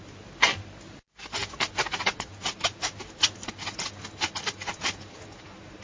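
Metal spoon scraping and tapping against a fine wire-mesh sieve as mashed purple potato is pressed through it: many faint, irregular clicks and scrapes.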